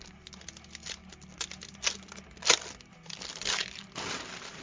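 Foil trading-card pack wrappers of Panini Mosaic basketball packs crinkling and tearing as a pack is ripped open by hand. The sound comes in several short crackles, the loudest about two and a half seconds in, followed by longer rustling.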